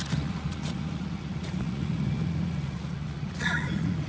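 An engine idling steadily with an even low hum.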